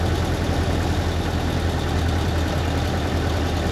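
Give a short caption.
1930 Ford Model A's four-cylinder flathead engine running steadily as the car drives along, with a strong low hum and an even level throughout.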